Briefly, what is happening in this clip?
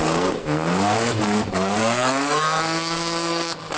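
Racing engines revving hard and passing on a track, their pitch climbing and dropping again and again as the vehicles accelerate, shift and lift off.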